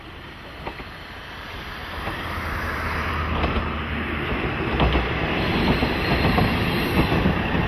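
KiHa 40-series diesel railcar approaching and passing: the engine's low drone grows steadily louder, with the clicks of wheels going over rail joints.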